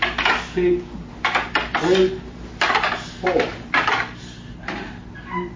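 Wooden bokken practice swords clacking together as several pairs strike and block, many sharp clacks in quick, irregular clusters.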